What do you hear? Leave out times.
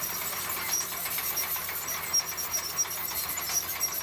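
Shantui bulldozer's diesel engine running steadily under work.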